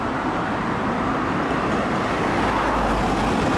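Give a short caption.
Tosaden streetcar running, a steady rumble of motors and wheels on the rails that swells and eases.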